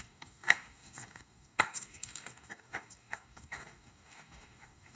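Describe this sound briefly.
Irregular light clicks, taps and scrapes of hands handling a new spin-on motorcycle oil filter as it is set onto its mount, with a few sharper clicks among them.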